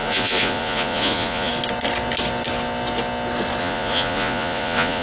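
Scattered light clicks and ticks of a brass locking wheel and die fitting being handled and screwed together by hand, over a steady electrical hum.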